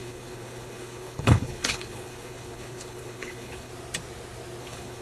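A hand tool set down on a workbench: one loud knock about one and a half seconds in, a smaller clatter just after, then a few faint clicks, all over a steady low electrical hum.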